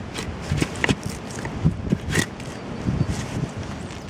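A French-pattern draw knife shaving a seasoned birch mallet handle, a string of short, uneven cutting strokes as the handle is smoothed and lumps are taken off.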